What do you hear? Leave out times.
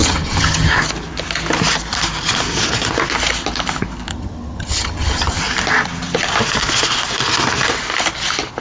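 Origami paper rustling and crinkling as a square sheet is folded, creased flat by hand and unfolded, in uneven bursts with two short pauses.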